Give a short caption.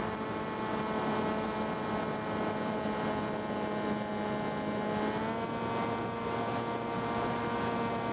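FPV flying wing's motor and propeller running steadily in flight, a pitched drone.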